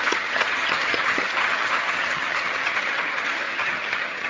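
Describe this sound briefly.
Audience applauding.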